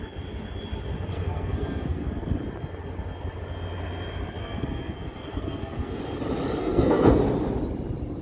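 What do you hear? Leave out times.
EMD two-stroke diesel freight locomotives running past with a heavy low engine rumble.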